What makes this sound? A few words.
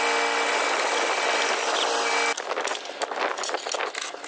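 power tool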